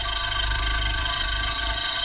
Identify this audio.
Sound effects > Other
Bowing metal newspaper holder with cello bow 8
Bowing the newspaper holder outside our apartment door. It's very resonant and creepy.
atmospheric, bow, eerie, effect, fx, horror, metal, scary